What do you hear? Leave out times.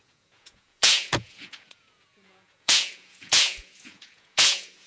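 Six rifle shots from a semi-automatic rifle, each a sharp crack.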